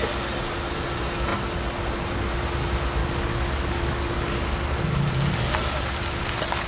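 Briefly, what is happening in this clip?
Steady outdoor noise of light rain with wind buffeting the microphone, and a faint steady hum underneath.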